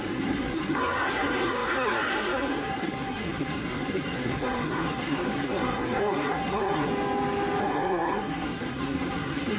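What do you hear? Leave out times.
Broad-gauge trains running past with a steady rumble and clickety-clack of wheels over rail joints. Diesel locomotive horns sound several times.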